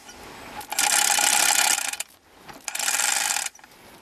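Steel chain around a timber pole being worked, giving bursts of rapid metallic ratcheting clicks: one ends just after the start, then two more strokes about a second long, a second apart.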